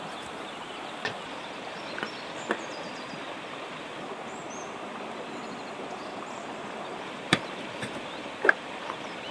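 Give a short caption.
Steady rush of a river.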